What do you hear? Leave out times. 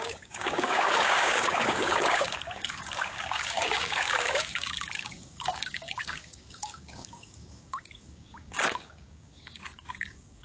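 A wet cloth dunked, swished and lifted in shallow pond water while clothes are rinsed by hand: sloshing and splashing with dripping and trickling water, in two main bouts.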